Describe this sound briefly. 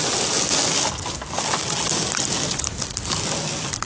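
Plastic toy figures being handled and moved about: a soft, uneven rustling broken by scattered small clicks and taps, with brief pauses.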